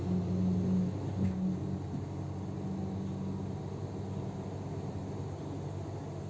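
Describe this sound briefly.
Mercedes-Benz O530G Citaro articulated bus under way with a ZF Ecomat automatic gearbox.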